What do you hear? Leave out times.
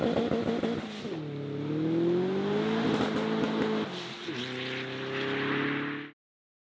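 Heavily turbocharged Volvo 745 (big Holset HX40 turbo) doing a burnout pull, wheels spinning: the engine revs climb and fall back several times.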